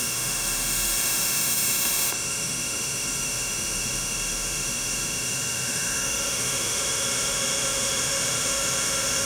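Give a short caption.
Ultrasonic probe immersed in a jug of water and driven by an oscillator, giving a steady electric whine of several tones at once.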